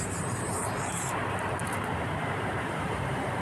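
Steady low rumble of road traffic, with a few faint clicks about half a second in.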